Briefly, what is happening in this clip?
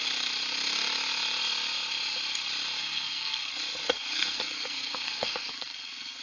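Off-road motorcycle engine on a forest trail, revving up and easing off with the throttle.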